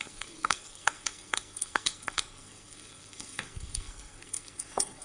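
Chicken pieces frying in oil in a cooking pot as yogurt is added and stirred in with a wooden spoon: a faint steady sizzle with scattered sharp clicks and pops.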